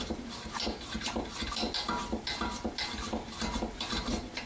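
Metal parts of an antique blowtorch and its pump being handled: irregular small metallic clicks and clinks that die away near the end.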